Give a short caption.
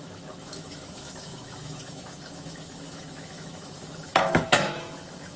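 Metal kitchenware clinking against a steel plate and a kadai.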